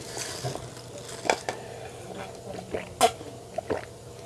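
A few faint clinks and knocks of a glass of iced orange juice being picked up and drunk from.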